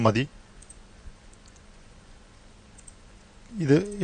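A few faint computer mouse clicks during a pause in the narration, as layers are switched on and off in an image editor.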